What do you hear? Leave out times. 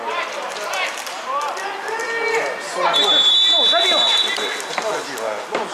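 Footballers and coaches shouting across a football pitch.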